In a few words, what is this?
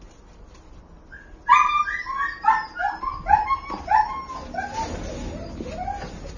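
dog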